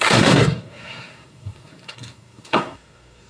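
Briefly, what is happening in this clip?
A glass storm door swinging shut.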